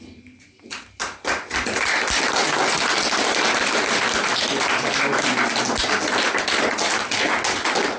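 Audience clapping: a few single claps about a second in build quickly into steady applause from a small crowd, thinning to scattered separate claps near the end.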